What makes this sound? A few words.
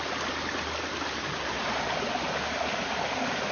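stream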